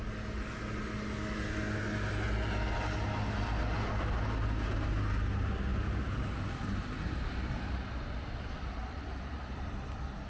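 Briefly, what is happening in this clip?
Motor vehicles passing on a street. The first is louder.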